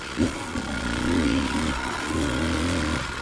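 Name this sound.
dirt bike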